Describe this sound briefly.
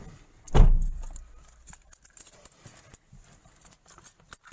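Car keys jangling on their ring amid scattered clicks and handling knocks.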